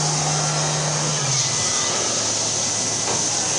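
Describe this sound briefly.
Vertical CNC glass machining centre running: spindle whine and steady motor hum with the hiss of water coolant as it machines glass.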